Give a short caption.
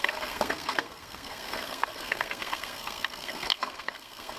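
Mountain bike ridden fast down a rocky trail: a steady rush of noise with many sharp rattles and knocks as the wheels and frame clatter over loose stones.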